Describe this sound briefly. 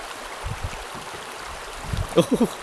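Rushing water of a shallow river rapid, a steady hiss.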